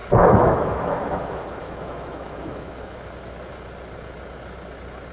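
A single deep boom from a mortar firing a 24-inch aerial firework shell, echoing and dying away over about a second, followed by faint low outdoor rumble as the shell climbs.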